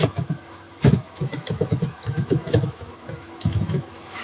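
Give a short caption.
Typing on a computer keyboard: a run of quick key clicks.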